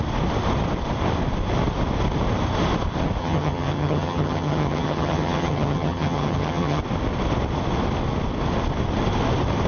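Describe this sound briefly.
Steady wind rush buffeting the microphone, mixed with engine and road noise, from a Can-Am Spyder RS-S three-wheeler cruising at highway speed.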